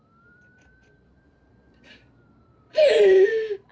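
A woman sobbing alone: a quiet breath about two seconds in, then a loud wailing sob near the end. Under it a faint high held tone rises a little and then slowly falls.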